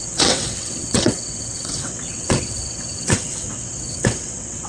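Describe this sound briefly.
Machete strokes chopping weeds and brush while clearing land.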